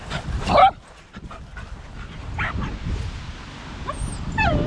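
Small dogs yipping and whining: a sharp yip just under a second in, then a thin, high whine that falls in pitch near the end.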